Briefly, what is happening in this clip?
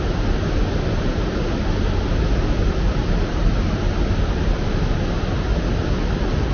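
Boat motor running steadily underway, a continuous low rumble with a fainter hiss above it.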